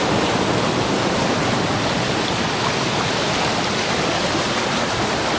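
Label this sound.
stream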